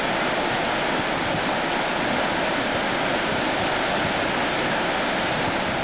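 Whitewater rapids rushing through a narrow rocky gorge: a steady, loud wash of water noise.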